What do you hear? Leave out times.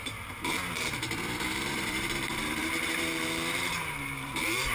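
Yamaha Blaster ATV's single-cylinder two-stroke engine under way, its revs rising and falling.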